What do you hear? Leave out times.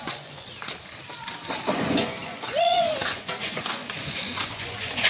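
Voices of a group of people calling out.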